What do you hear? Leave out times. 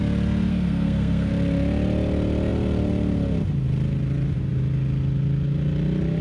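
ATV engine running under throttle through mud and water.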